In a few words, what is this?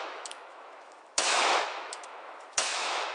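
pistol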